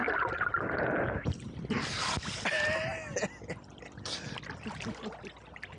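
Muffled underwater gurgling and bubbling from a submerged action camera, then splashing about two seconds in as the camera breaks the surface, followed by lighter water lapping at the waterline.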